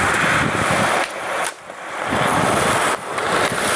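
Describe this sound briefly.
Skateboard wheels rolling on concrete, broken by several sharp clacks of the board popping and landing.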